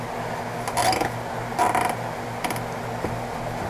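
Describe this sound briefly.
Exhaust heat wrap being pulled tight and wound around a motorcycle exhaust pipe: a few short rustles and scrapes of the woven wrap against the metal, over a steady low hum.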